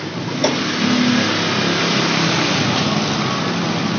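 Road traffic: motor vehicle engines running steadily, with one sharp click about two-thirds of a second in.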